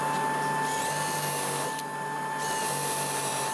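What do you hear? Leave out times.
Bosch GSR 1440-Li cordless drill-driver and DeWalt DCF887 impact driver running in short bursts, drilling holes and driving screws into plywood, over a steady hum.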